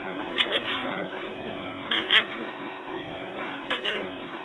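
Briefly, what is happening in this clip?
Domestic cat chirping and chattering at birds through a window: about three short clusters of quick high chirps, mostly in pairs, the first ending in a rapid stuttering chatter.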